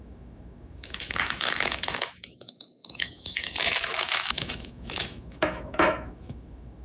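Clear plastic packaging sleeve crinkling and rustling in irregular crackles as it is pulled off a metal pencil holder. It starts about half a second in, has its sharpest snap near the middle, and dies away near the end.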